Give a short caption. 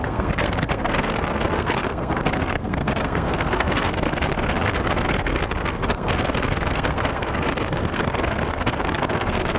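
Steady rush of wind over the onboard camera's microphone on a Talon FPV model plane in flight, loud and unbroken.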